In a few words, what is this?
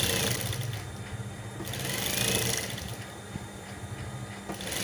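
sewing machine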